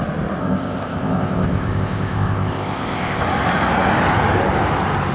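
A pickup truck passing on a concrete highway: a broad rush of tyre and engine noise that builds, is loudest about four seconds in, then eases off.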